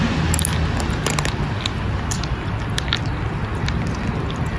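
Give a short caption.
Cats eating dry kibble: scattered sharp crunches as they chew, over a low background rumble.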